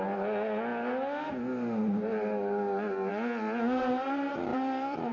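Sport prototype race car's engine revving hard as the car weaves through a cone slalom, its pitch rising and falling over and over with a few quick dips as the throttle comes off and goes back on.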